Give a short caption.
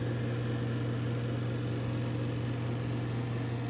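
A steady low mechanical hum with a few fixed overtones.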